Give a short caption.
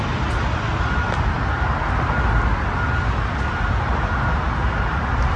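Steady low rumble of distant city traffic.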